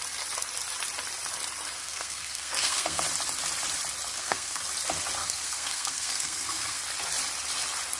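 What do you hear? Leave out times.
Chunks of pre-boiled beef frying in hot oil in a pan.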